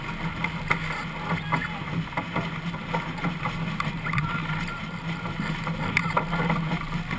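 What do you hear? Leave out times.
Water rushing and splashing along the hull of a Melges 24 racing keelboat under sail, with scattered knocks and clicks from the boat and its rigging.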